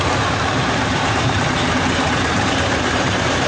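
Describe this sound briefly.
Diesel farm tractor engines running steadily as a line of tractors drives past one after another.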